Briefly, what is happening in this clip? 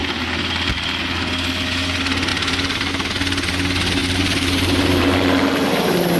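Heavy military engines running steadily with a low hum.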